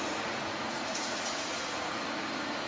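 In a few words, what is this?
factory machinery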